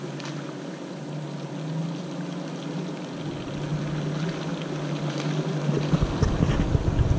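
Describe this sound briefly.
Ford pickup truck's engine running as it drives closer through a flooded mud trail, growing steadily louder.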